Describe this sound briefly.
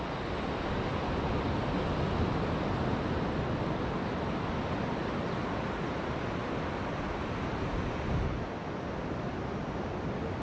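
Sea waves breaking and washing onto a sandy shore: a steady rushing noise, with wind buffeting the microphone.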